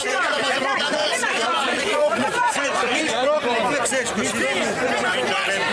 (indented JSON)
{
  "title": "Athens, Exarchia - Police arresting writer Dimitris Papachristou - 21.10.2009",
  "date": "2009-10-21 22:00:00",
  "description": "Police arresting the writer Dimitris Papachristou in front of Cafe Floral at Exarchia Square.",
  "latitude": "37.99",
  "longitude": "23.74",
  "altitude": "94",
  "timezone": "Europe/Athens"
}